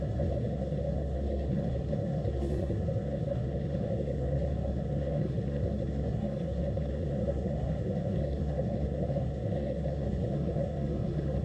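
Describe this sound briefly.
A fishing boat's diesel machinery running steadily: a constant low drone with no change in speed.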